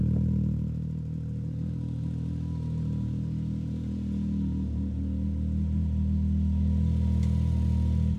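Can-Am Maverick X3's turbocharged three-cylinder Rotax engine running steadily through a freshly fitted RJWC full cat-delete exhaust. The sound cuts off suddenly near the end.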